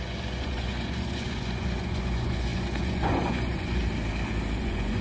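Car engine running steadily as the car drives up an icy, snow-covered dirt track, growing gradually louder as it approaches, with a brief rasp about three seconds in.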